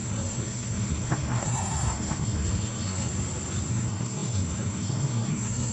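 Insects giving a steady high-pitched drone over a continuous low background rumble.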